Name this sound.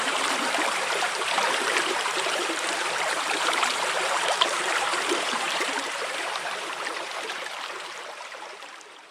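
river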